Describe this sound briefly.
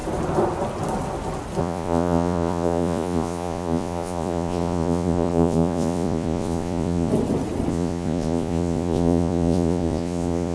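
Heavy rain falling steadily.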